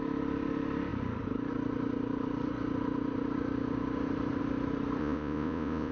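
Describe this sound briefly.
Single-cylinder Honda dual-sport motorcycle engine running steadily at cruising speed on a gravel road, the note dipping briefly a few times as the throttle eases and picks up.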